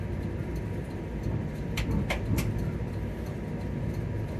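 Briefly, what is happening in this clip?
TTC streetcar running on its tracks, heard from inside the car: a steady low rumble with a few sharp clicks and knocks scattered through it.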